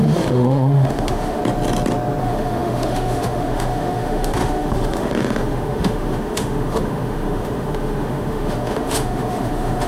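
Hands working open a tight cardboard camera box: scattered clicks, taps and scrapes of the cardboard flaps and packaging, the sharpest snap about four seconds in, over a steady background hum.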